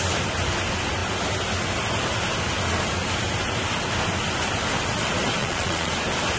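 Crab broth boiling hard in a wide pan, a steady bubbling hiss, with two sharp pops near the end.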